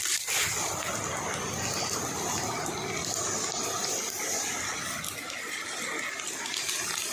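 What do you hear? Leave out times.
Muddy floodwater running steadily through a flattened wheat crop.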